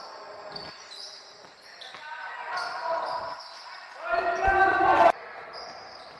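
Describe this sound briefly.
Basketball dribbling on a gym floor, with players' shouts echoing in a large sports hall. There are several short loud bursts.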